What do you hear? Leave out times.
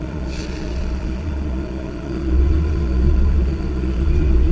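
Lobster boat's inboard engine running steadily underway.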